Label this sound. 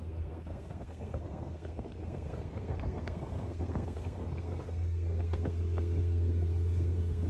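motorboat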